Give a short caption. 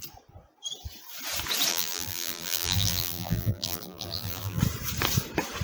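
Rustling of leaves and stems and scuffing footsteps as someone pushes through a dense patch of stinging nettles and undergrowth, with irregular low thumps.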